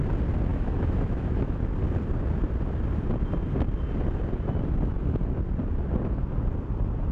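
Loud, steady wind rush over the microphone of a Bajaj Dominar 400 ridden at high speed near its top speed; the wind buries the engine sound.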